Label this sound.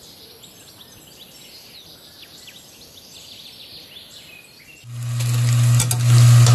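frying meat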